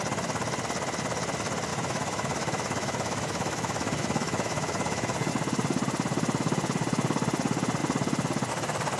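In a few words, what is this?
helicopter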